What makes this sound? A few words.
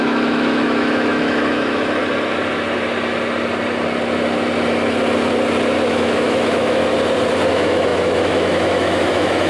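tractor engine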